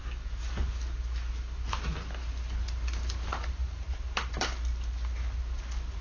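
Scattered light clicks and taps of a laptop being handled and lifted off a table, over a low steady hum.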